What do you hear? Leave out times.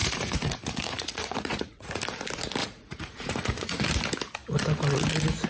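Clear plastic packet of loose-leaf green tea being opened and handled by hand: the film crinkles and tears and the dry leaves rustle, in irregular spells.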